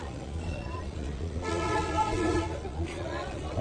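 A vehicle horn sounds one steady toot of about a second near the middle, over the continuous chatter and rumble of a busy market street.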